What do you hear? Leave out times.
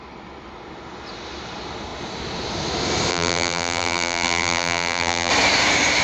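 An Alex regional train, a class 223 diesel-electric locomotive hauling six coaches, approaches and passes close by with a rumbling roar of engine and wheels.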